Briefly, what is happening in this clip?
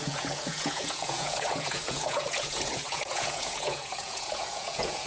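Kitchen tap running into a stainless-steel bowl of raw pork ribs, with irregular splashing as gloved hands rub and turn the ribs under the stream to wash off bone fragments.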